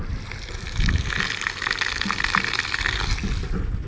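Water from a garden hose splashing onto a concrete slab: a steady hissing spatter that dies away near the end.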